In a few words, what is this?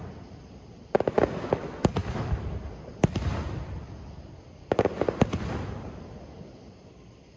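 fireworks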